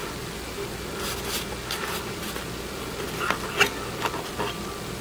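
Steady low room hum with a scattering of faint clicks and light scraping or rustling, a little louder about three and a half seconds in.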